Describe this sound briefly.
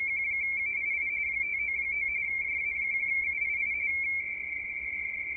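Radioteletype (RTTY) signal from an Icom IC-7600 transceiver's speaker on the 17-metre amateur band: a steady, high warbling two-tone chatter as the receiver copies frequency-shift-keyed data, its level stepping up and down several times.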